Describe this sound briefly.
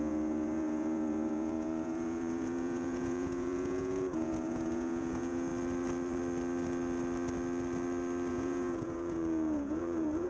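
300-class race motorcycle engine running hard at high revs under full throttle, heard from a camera mounted on the bike.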